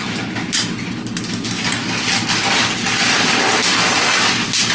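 Kitchen clatter: scattered clicks and clinks of handled dishes and jars, a stretch of rustling and crunching in the middle, and a sharp knock near the end.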